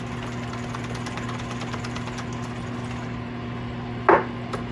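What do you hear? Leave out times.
A small paint bottle and its plastic cap being handled: scattered light clicks and taps.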